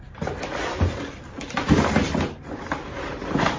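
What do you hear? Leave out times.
Off-camera handling noise.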